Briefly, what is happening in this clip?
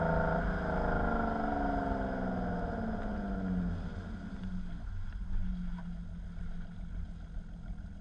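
Jaguar F-Type's supercharged 3.0-litre V6 through a Remus aftermarket exhaust, heard close to the tailpipe while driving. It revs up hard through two upshifts, each marked by a short burst of crackling.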